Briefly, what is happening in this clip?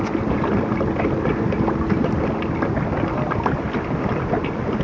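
Wind buffeting the microphone over choppy lake water.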